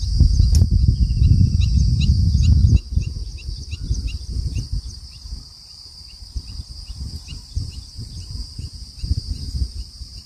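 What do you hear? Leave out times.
Steady high insect drone from the marsh.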